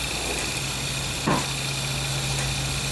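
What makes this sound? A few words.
room tone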